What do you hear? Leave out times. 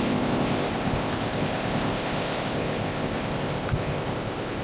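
Surf washing onto a rocky shore, a steady rush of breaking waves that swells louder a couple of times.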